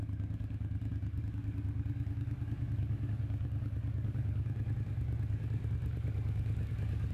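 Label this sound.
motorcycle engine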